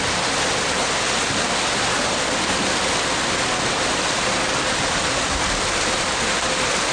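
A steady, even rush of water with no breaks.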